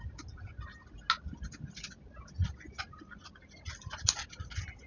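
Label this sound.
plastic bottle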